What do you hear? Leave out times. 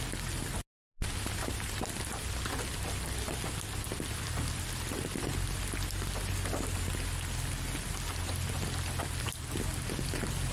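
Steady rain falling, with many individual drops heard as sharp little ticks over an even hiss.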